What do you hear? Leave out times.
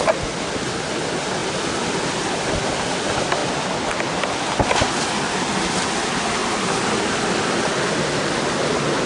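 Steady rush of the Gürleyik waterfall and its stream, growing a little louder.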